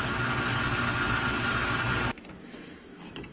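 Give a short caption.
Metal lathe running steadily while a drill in the tailstock chuck bores into a bar held in the chuck.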